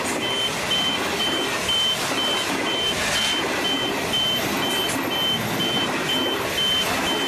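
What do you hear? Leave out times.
Long train of stainless-steel passenger carriages rolling past, a steady wheel-on-rail rumble with a rhythmic clatter as the bogies pass.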